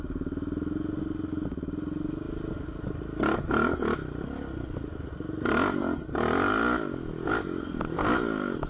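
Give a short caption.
Yamaha Raptor 700R ATV's single-cylinder four-stroke engine running on a rough dirt trail.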